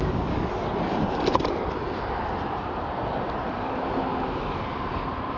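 Steady rumble of road traffic on the bridge overhead, rising just after the start and slowly easing off, with a few faint clicks.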